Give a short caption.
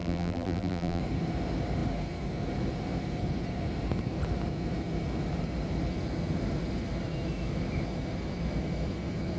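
Steady cabin noise inside an airliner descending on approach: a constant rumble of engines and rushing air, with a faint high steady whine over it.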